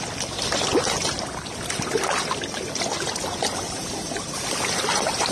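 Water sloshing and splashing irregularly as a person in chest waders wades step by step through shallow floodwater thick with weeds.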